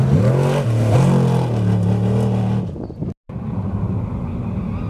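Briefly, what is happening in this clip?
Off-road race trucks accelerating hard at full throttle, engine pitch climbing and dropping as they shift up through the gears.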